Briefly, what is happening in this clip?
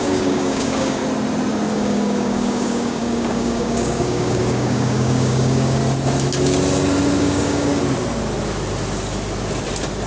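Double-decker bus under way, heard from inside on the upper deck: a steady hum from its engine and cooling fan.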